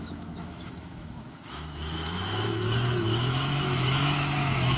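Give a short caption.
Jeep YJ's engine revving hard under load on a steep climb, in four long surges whose pitch rises and falls, with quieter lulls between them.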